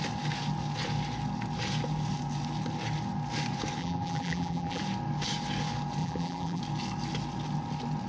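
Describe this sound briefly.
Gloved hands tossing fried chicken pieces in a plastic bowl: many light rustles, taps and scrapes.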